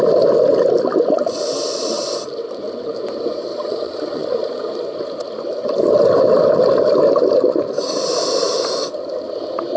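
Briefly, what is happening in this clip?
Scuba diver breathing underwater through a regulator.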